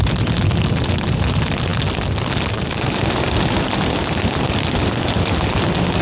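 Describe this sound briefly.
Heavy rain falling and spattering on wet pavement and water.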